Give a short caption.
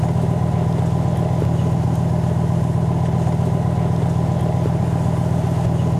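Steady engine drone: a loud, even low hum that holds one pitch throughout.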